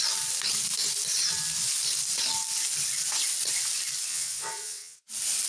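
Sliced shallots and garlic sizzling as they are sautéed in a wok, stirred with a metal spatula that scrapes the pan about once a second and gives short metallic rings. The sound drops out abruptly for a moment about five seconds in.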